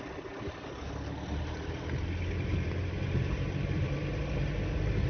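Car engine and tyre noise heard from inside the cabin while driving: a steady low hum that grows gradually louder.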